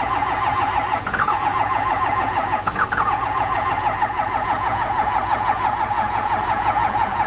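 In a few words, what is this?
diesel engine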